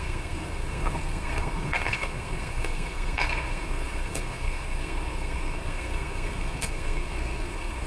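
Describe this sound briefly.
Tarot cards being handled and laid out on a table.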